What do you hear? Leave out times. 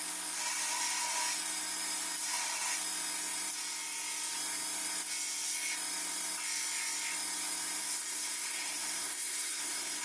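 Belt grinder running, with steel knife blank ground against the abrasive belt in repeated passes to clean off the forge scale.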